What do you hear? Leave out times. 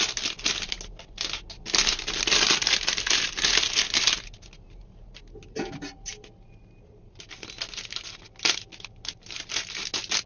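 Thin plastic sheet crinkling as it is handled and cut into a circle with scissors, in stretches of rustle and snipping broken by short pauses.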